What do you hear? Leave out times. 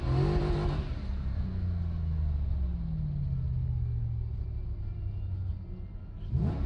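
BMW drift car's engine heard from inside the cabin, revving hard as it is drifted, its pitch rising and falling quickly with the throttle.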